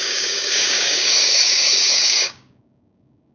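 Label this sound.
tire air release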